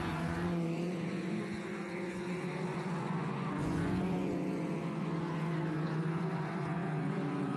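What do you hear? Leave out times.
Several Scrambler-class race car engines running together around a short oval track, their pitches rising and falling over one another.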